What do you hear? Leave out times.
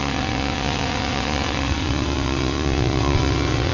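Brush cutter engine running under load while its mixing-wheel attachment churns cement and gravel.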